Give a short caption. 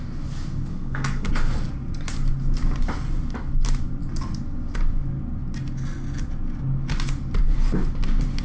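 Plastic shrink wrap being torn and crumpled off a cardboard trading-card box, an irregular crackling with a few knocks as the box is handled on the counter.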